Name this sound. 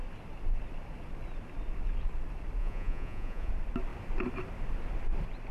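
wind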